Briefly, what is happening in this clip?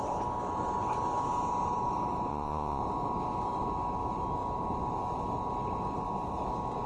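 A steady motor hum with a high whine, over a low rushing noise.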